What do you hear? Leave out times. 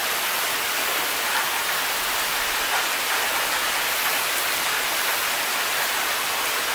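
Steady rain falling: an even hiss.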